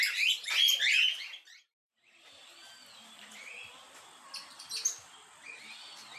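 A flock of lovebirds (Agapornis) chattering with loud, shrill, overlapping calls for about the first two seconds. Then a sudden cut to much quieter open air with faint, scattered bird chirps.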